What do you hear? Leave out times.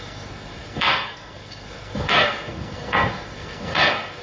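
Kitchen knife slicing eggplant and knocking on a cutting board.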